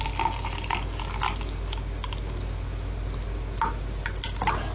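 Fruit juice poured from a juicer's jug into a drinking glass: faint drips and small splashes, a few separate ones in the first second and a half and a couple more near the end.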